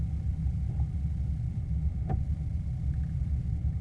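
A steady low engine-like rumble with a faint high steady whine above it, and one sharp click a little past the middle.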